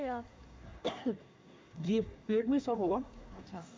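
Talking, with a low sizzle from food frying in a pan on the stove in the gaps between the words.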